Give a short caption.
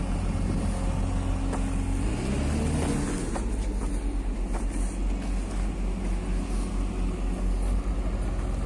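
Heavy diesel engines of earthmoving machines running: a Komatsu GD675 motor grader working up a dirt slope.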